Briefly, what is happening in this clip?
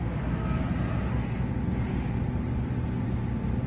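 CNC machining center milling metal bar stock with an end mill: steady spindle and cutting noise with chips spraying against the guards.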